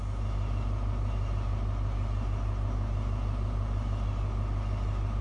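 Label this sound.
diesel locomotive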